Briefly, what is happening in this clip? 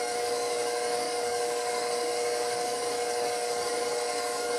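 Electric stand mixer running steadily with a constant motor whine, beating butter for frosting as sugar is added a spoonful at a time.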